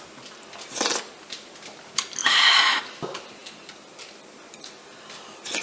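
Close-up eating sounds of hot silken tofu stew: soft mouth clicks and chewing, with a short, loud slurp about two and a half seconds in and smaller ones about a second in and near the end.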